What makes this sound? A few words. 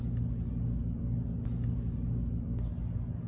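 hum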